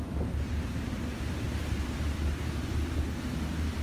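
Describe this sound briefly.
Wind buffeting the microphone over the rush of churning water in a moving boat's wake, with a steady low rumble underneath.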